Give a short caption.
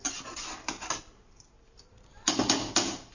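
A spoon scraping and clinking against the sides of a metal cooking pot while potatoes in a thick gravy are stirred, in a handful of separate strokes.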